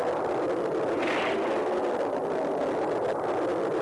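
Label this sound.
jet engine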